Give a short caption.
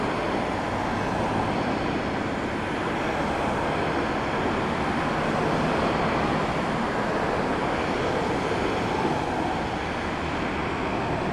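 Steady roar of road traffic.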